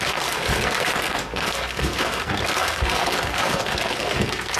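Zipper-lock plastic bag of marinating pork being massaged by hand: the plastic crinkles and rustles continuously, with a few soft thuds as the bag is pressed against the countertop.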